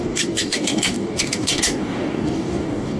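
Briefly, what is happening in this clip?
Rose stems being trimmed and stripped: sharp snips and clicks in quick clusters, over a steady low hum.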